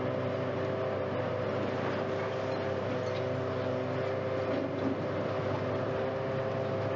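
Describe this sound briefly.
Hitachi Kiesel KMC520 high-reach demolition excavator running steadily under work: an even engine-and-hydraulics drone with several held tones, and a few faint knocks of breaking concrete as its attachment works the building.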